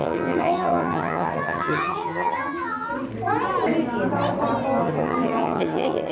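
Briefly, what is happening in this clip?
A group of young children talking and calling out over one another in high, excited voices, with no break.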